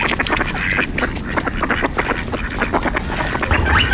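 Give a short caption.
Mallard ducks quacking on the water.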